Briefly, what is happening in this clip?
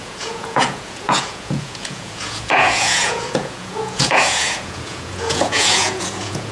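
Kitchen knife cutting a peeled cucumber on a wooden cutting board: scattered sharp taps of the blade on the board.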